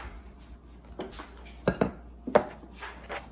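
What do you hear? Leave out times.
Kitchen knife chopping through pumpkin and striking a plastic cutting board: a dozen or so irregular chops.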